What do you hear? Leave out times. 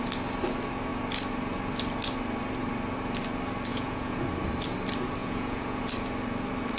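Scattered light clicks and ticks at irregular intervals from gloved hands working a small piece of beading wax and handling small dental instruments on the bench, over a steady room hum.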